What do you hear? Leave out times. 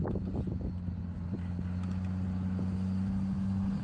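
Huber-Warco motor grader's engine running steadily under load as it grades a dirt street, its pitch shifting a little.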